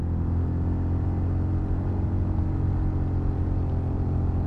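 Motorcycle engine, a Honda CB150 single-cylinder, running at a steady speed as the bike rides along, picked up by the rider's onboard microphone. The pitch holds level, with no revving up or down.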